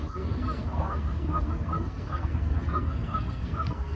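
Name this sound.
bird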